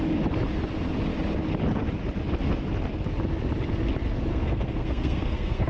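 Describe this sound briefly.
Jet ski engine running at speed, with wind buffeting the microphone and water rushing past.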